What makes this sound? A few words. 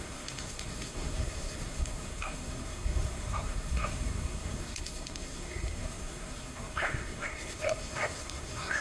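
animal calls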